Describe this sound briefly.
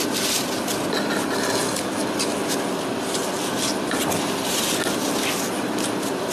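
Ragdoll kittens wrestling on a tile floor.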